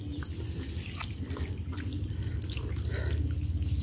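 Small splashes and drips of many small fish flicking in shallow muddy water, over a steady low rumble that grows a little louder.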